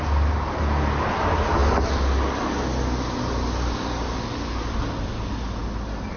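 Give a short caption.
Road traffic: a vehicle passing close by.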